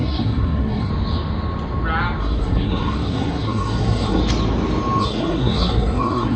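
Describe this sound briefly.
Outdoor railway-platform ambience with no train passing: a steady low rumble, a faint steady high whine running through most of it, and a few faint short chirps.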